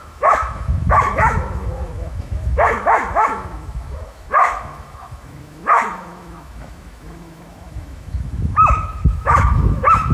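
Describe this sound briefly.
A young Styrian coarse-haired hound barking at wild boar.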